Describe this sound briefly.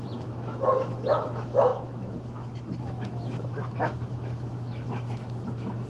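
Dogs barking.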